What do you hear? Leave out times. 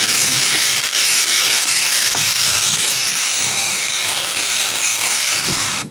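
Honda HHH36AXB battery hedge trimmer running and cutting through hedge foliage.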